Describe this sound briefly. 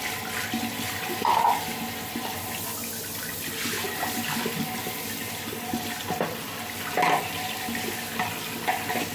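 Handheld shower head spraying water steadily onto a plastic floor-drain trap and into the open bathroom floor drain, with a few light knocks as the wet plastic trap parts are handled.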